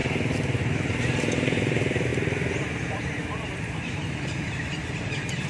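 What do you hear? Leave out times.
Steady outdoor background noise: a continuous high hiss over a low rumble, with faint indistinct voices.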